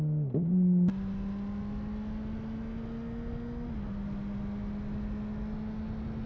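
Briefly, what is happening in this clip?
2009 Suzuki GSR 600's inline-four running through a Yoshimura dual exhaust with the dB killers removed, under way on the road.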